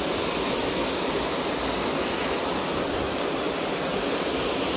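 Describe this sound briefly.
Steady rush of stream water pouring over a low weir.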